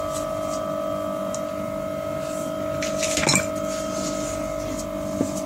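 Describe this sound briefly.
Plastic toy doctor-kit scissors and tools clicking and tapping as they are handled.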